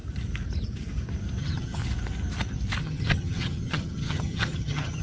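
Footsteps on dry, sandy ground: irregular short clicks that come more often from about one and a half seconds in, over a steady low rumble.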